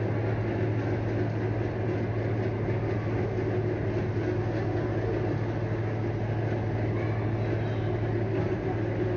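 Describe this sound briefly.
Air blower of a floating-ball exhibit running steadily, pushing a jet of air up a tube: a steady low hum with a rush of air.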